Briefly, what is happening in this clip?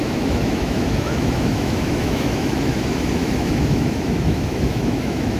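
Ocean surf breaking and washing up onto a sandy beach, a steady rushing wash, with wind on the microphone.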